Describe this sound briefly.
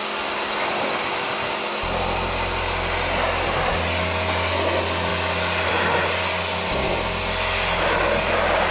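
Electric pressure washer running steadily, its lance jet spraying water onto car bodywork to rinse off snow foam.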